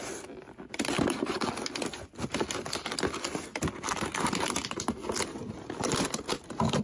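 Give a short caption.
A toy figure's cardboard box with a clear plastic window being handled and opened: irregular crinkling of the plastic.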